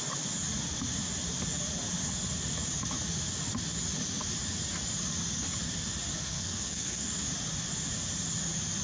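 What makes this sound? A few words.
insects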